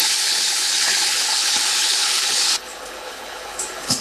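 Strips of squid sizzling in hot olive oil in a stainless steel pot, a loud steady hiss that cuts off suddenly about three seconds in. A couple of light clicks follow near the end.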